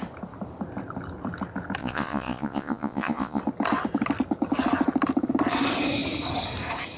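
Hand-pushed plunger coffee press being pressed down into a cup: its seal creaks in a run of squeaks that speed up and grow louder, ending about five and a half seconds in with a second-long hiss of air forced through as the plunger bottoms out.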